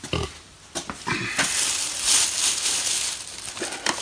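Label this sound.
plastic bag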